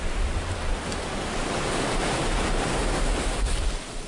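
Steady rushing wash of ocean waves with a low rumble, swelling a little in the middle.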